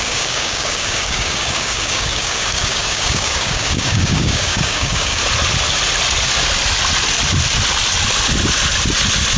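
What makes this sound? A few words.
stream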